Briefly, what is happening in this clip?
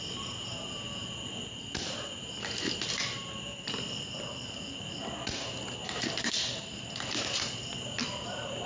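Desoldering a relay from a circuit board.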